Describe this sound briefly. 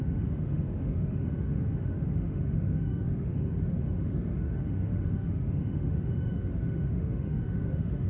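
Inside the cabin of a Boeing 737-800 on approach: a steady deep rumble of airflow and its CFM56-7B turbofan engines, with a faint high whine.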